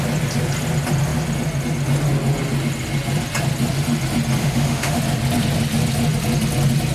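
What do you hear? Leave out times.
Supercharged V8 of a Chevy Nova SS running at low speed as the car rolls slowly past.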